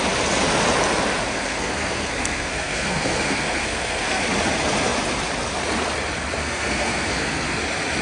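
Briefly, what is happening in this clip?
Calm Black Sea surf.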